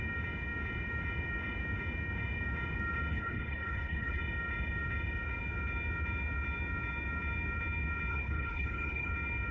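Railroad grade-crossing warning bells ringing steadily over a low, constant rumble.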